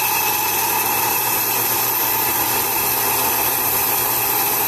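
Benchtop saw's blade grinding into a hard stone as it is slowly fed into the cut, a steady whining drone with an even high hiss.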